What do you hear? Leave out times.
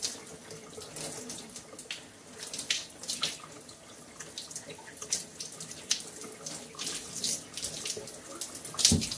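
Shower water running and splattering onto wet hair, skin and the tiled stall during a hair wash.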